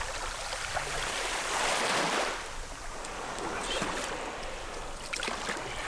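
Shallow sea water lapping around a wader's legs, with a short rush of splashing about one and a half seconds in as a thrashing needlefish is handled and lifted out of the water.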